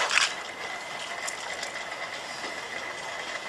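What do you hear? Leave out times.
HRP-4 humanoid robot walking forward and back.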